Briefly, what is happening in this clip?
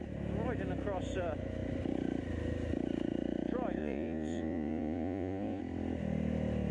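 Enduro motorcycle engine under way on a dirt trail, its revs rising and falling again and again with the throttle and gear changes, with occasional sharp knocks and rattles from the bike over rough ground.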